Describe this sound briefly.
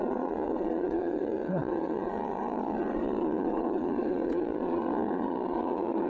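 Traxxas TRX6 6x6 RC crawler's electric motor and gear drivetrain whining steadily as it crawls over rocks.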